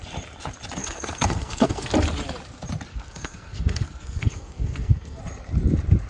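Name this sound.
horse hooves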